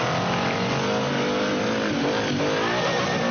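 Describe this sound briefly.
Rock bouncer buggies' engines revving hard as they race around a dirt motocross track, the pitch rising and falling over and over with throttle and gear changes.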